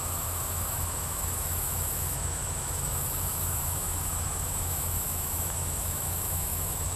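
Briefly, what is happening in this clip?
Late-summer insect chorus, a steady high-pitched buzz with a faster pulsing trill above it, over a low steady rumble.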